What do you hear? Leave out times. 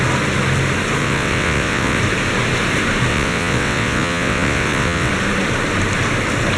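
Heavy rain falling steadily, a constant hiss of rain on wet pavement and the surrounding surfaces during a thunderstorm.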